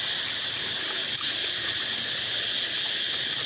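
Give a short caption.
Steady, high-pitched chorus of crickets chirring without a break, with a few faint sharp clicks scattered through it.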